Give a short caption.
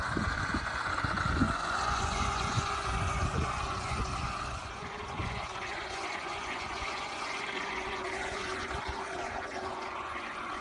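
Homemade plastic-bottle RC speedboat running across a pond: its motor gives a high whine that rises and falls in pitch as the boat speeds up and turns.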